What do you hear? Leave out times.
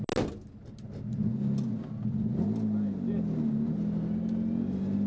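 VAZ drift car's engine idling steadily, heard from inside the caged cabin.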